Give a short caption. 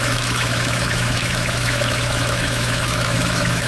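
Steady rush of flowing pond water, with a low steady hum underneath.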